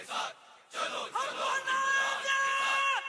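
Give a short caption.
A rally crowd chanting and shouting.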